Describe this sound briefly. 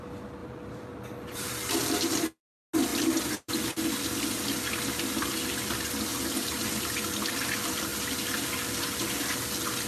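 Kitchen tap running into a sink.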